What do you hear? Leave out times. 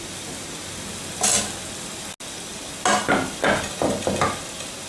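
Metal ladle knocking and scraping against a ceramic serving plate and pot as rice is served.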